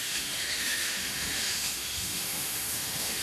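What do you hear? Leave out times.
Steam locomotive working.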